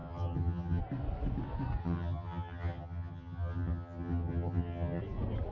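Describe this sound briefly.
Pitch-side football match sound: players and spectators shouting and talking, indistinct and overlapping, over a steady low rumble.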